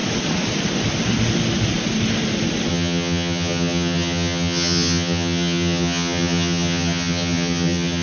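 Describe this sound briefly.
Steady outdoor background noise.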